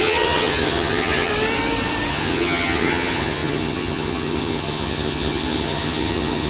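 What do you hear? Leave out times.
Veneer mill machinery running: a steady rushing hiss with a whine that wavers up and down in pitch.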